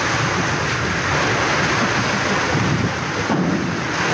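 Rough sea breaking against a ship's side and washing across the steel deck, a steady rush of water, with wind buffeting the microphone.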